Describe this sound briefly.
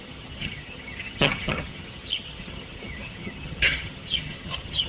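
Outdoor ambience with small birds chirping: short calls, each falling in pitch, scattered irregularly.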